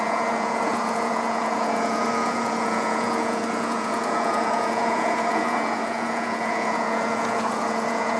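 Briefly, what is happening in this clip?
ILIFE V3s Pro robot vacuum running on carpet: a steady motor and suction-fan hum with a few steady tones in it, about 65 dB up close.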